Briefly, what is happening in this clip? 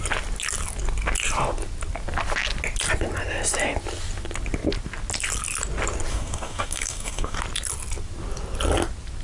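Close-miked chewing of soft ravioli: wet mouth sounds with many sharp clicks and smacks.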